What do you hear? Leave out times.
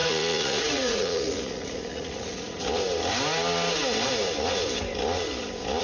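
A gas chainsaw revved in short bursts, each rising and falling in pitch, as it makes small cuts.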